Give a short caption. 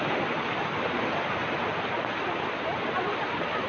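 Small sea waves washing onto a sandy beach: a steady hiss of surf.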